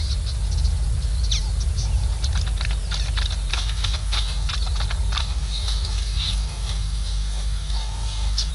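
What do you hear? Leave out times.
Wild birds calling.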